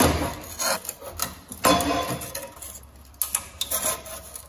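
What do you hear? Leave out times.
A thin metal blade scraping and prying at the rusted edge of a cast-iron grate on a sheet-metal stove top: irregular gritty metal scrapes with several sharp metallic knocks.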